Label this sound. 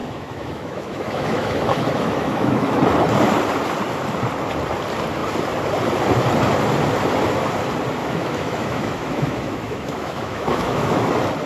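sea waves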